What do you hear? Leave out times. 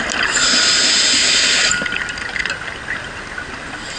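A scuba diver breathing through a regulator underwater.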